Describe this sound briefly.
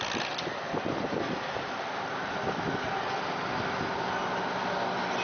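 Vintage Bay City crawler crane's engine running steadily as it hoists a loaded clamshell bucket, with occasional knocks and clanks from the rig.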